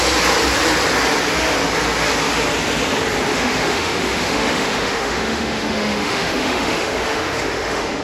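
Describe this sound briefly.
A field of dirt late model race cars running at racing speed around a dirt oval, their V8 engines blending into a loud, steady drone.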